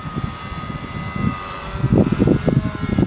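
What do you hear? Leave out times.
Homemade RC model airplane's motor and propeller whining in flight.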